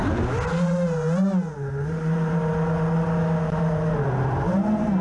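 FPV racing quadcopter's motors and propellers whining. The pitch holds steady, then rises and falls with the throttle about one and a half seconds in and again near the end.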